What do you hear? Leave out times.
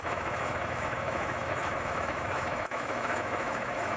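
Metal lathe running with a motorcycle wheel chucked, its cutting tool boring out the aluminium-welded, oversized bearing seat of a Yamaha YTX125 wheel hub: a steady machine drone.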